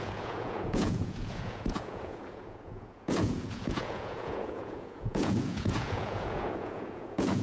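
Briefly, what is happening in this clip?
Piromax PXB2413 19-shot, 30 mm fireworks battery firing.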